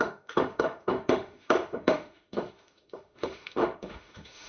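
Metal fork stirring and scraping against a small glass bowl while mixing soft herb butter: an irregular run of short scrapes and clinks, about two or three a second.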